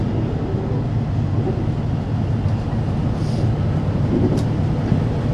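Class 17 Clayton diesel locomotive's engines running with a steady low rumble as it draws closer, growing louder toward the end.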